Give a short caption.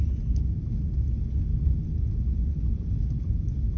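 Steady low rumble inside an airliner cabin as the jet taxis: engine noise and wheels rolling on the taxiway.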